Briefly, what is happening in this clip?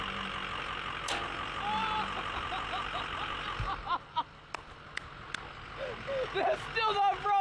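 Pickup truck engine running steadily with a fast, even chatter.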